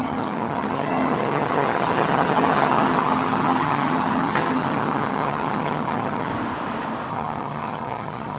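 A car driving past, its engine and tyre noise rising to a peak about two to three seconds in and then slowly fading away.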